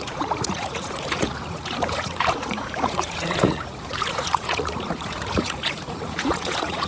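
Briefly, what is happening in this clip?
Kayak paddling on calm water: paddle blades dipping, water dripping and small splashes against the hull, irregular.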